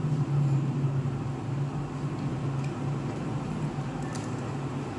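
Steady low mechanical hum with a few faint clicks about four seconds in.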